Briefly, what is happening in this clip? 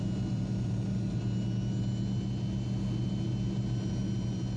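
Yak-42D's Lotarev D-36 turbofan heard loud from inside the cabin beside the engine.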